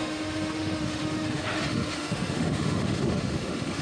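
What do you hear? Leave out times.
Komatsu PC200 hydraulic excavator's diesel engine running steadily at work.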